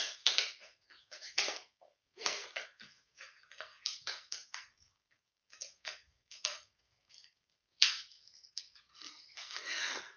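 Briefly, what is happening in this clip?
A small, tightly folded paper slip being unfolded by hand, crinkling and rustling in short irregular bursts.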